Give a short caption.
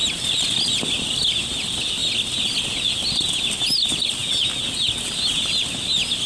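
Thousands of young chicks peeping at once in a brooder house: a dense, continuous chorus of high cheeps.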